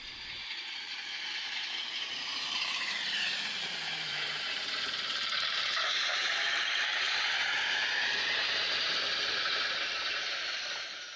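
A train passing: a rattling, hissing clatter of wheels on rails that builds to its loudest about five and a half to seven and a half seconds in, then fades and cuts off abruptly just before the end.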